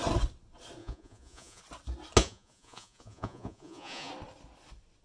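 Paper handling: a cut paper envelope rustling and sliding as it is gathered off a paper trimmer, with small clicks and one sharp knock about two and a half seconds in.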